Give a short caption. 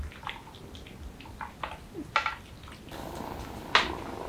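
Kittens and their mother cat eating from shallow trays, with soft chewing and licking clicks. A few short cat cries cut through.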